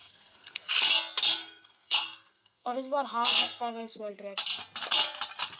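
Beyblade spinning tops, a Slash Valkyrie among them, clashing and clattering in a steel kadhai, giving several sharp metallic clinks that ring off the pan, the loudest about a second in and a quick run of them near the end as one top is knocked to a stop.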